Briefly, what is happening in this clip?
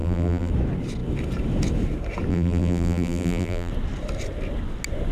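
Airflow of a tandem paraglider's flight buffeting the camera microphone.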